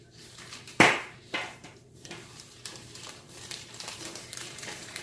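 Thin plastic zip bag crinkling and rustling as it is handled and a hygrometer is slipped inside, with one louder crinkle about half a second in and lighter crackles after.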